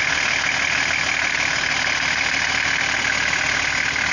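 Nissan Patrol 4x4's engine idling steadily as the vehicle creeps down a steep gravel slope, with no revving.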